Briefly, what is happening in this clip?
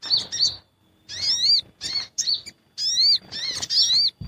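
Bird-lure recording of excited sunbirds calling: sogok ontong (sogon) mixed with kolibri ninja (konin). Rapid, high, thin chirps and sharp slurred notes come in busy bursts broken by short pauses.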